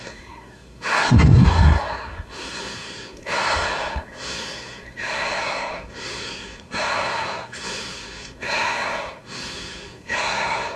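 A woman breathing in and out quickly and audibly in an even rhythm, a rapid breathwork exercise of about ten quick breaths. The first breath, about a second in, is the loudest, and the rest follow at roughly one every second.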